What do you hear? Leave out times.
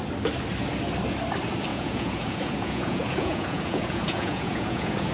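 Steady splashing and trickling of shallow water stirred by a dense mass of wriggling stinging catfish (deshi shing) in a tub.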